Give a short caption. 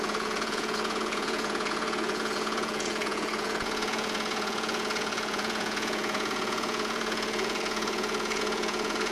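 Film projector running: a steady motor hum with a fast mechanical clatter from the film advance.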